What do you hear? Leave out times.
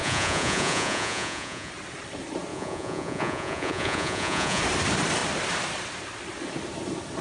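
Small ocean waves breaking and washing up onto the beach.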